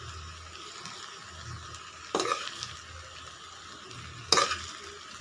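Steel ladle stirring fried rice in a kadai over the heat, with a low steady sizzle. Two sharp clanks of the ladle against the pan come about two seconds in and again about two seconds later.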